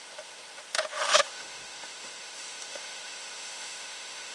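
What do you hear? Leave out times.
Work on a wooden rail fence.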